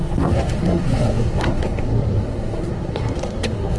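Steady low hum of a boat's outboard motor running, with a thin steady whine joining partway through and scattered light clicks and knocks.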